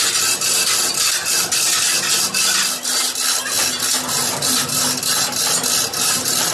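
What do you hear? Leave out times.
Rapid, repeated scraping and rasping of a tool worked over metal.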